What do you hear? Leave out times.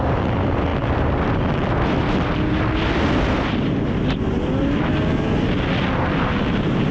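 Yamaha Apex snowmobile's four-cylinder four-stroke engine running at speed, its pitch rising and falling again and again as the throttle is worked, over a steady rushing noise.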